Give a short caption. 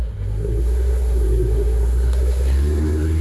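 Pickup truck engine heard from inside the cab, labouring and revving unevenly as the truck crawls up a steep rocky washout. The pitch rises and falls with the throttle over a deep steady rumble.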